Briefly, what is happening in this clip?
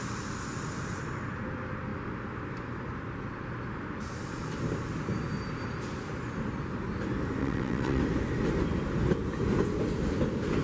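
Ten-car R62A subway train pulling out of an elevated station and running off down the track: a steady rumble of wheels on rail with clicks from the rail joints and faint wheel squeal.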